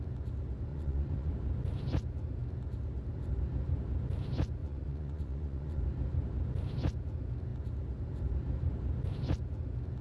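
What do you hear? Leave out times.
Steady low rumble of a moving vehicle heard from inside.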